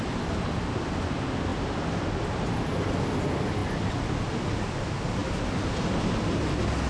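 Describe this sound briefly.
Steady city street noise in the rain.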